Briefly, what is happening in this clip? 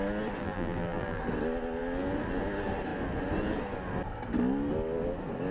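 KTM 250 dirt bike engine running under way, its pitch rising and dropping several times as the rider opens and eases the throttle.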